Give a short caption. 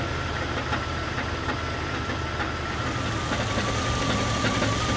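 2001 Jeep Cherokee XJ's 4.0-litre inline-six running with a steady rhythmic clunking knock: a rod knock, the connecting rods wiggling on the crankshaft, the sign of a dying engine.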